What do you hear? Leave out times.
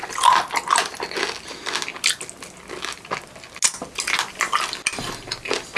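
Close-miked biting and chewing of crispy fried chicken with a seasoned coating: a dense run of crunches and crackles with a few sharper bites.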